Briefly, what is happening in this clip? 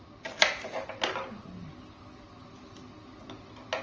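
Banana stem's outer layers being peeled away by hand to reach the tender core: a few crisp snaps and cracks of the fibrous stem.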